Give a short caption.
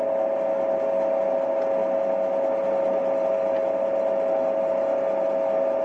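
Boring machine running steadily with a constant, even whine as its spindle turns in the big-end bore of a ZIL-130 connecting rod, machining the bore to restore the rod's geometry.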